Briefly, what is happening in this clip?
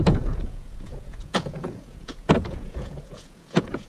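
Irregular knocks, clicks and clatter as a plastic kart body and kart parts are handled on a sawhorse workbench.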